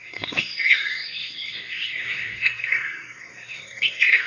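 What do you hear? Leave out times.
A dense chorus of many birds chirping and calling over one another, with a faint steady high-pitched whine running beneath it.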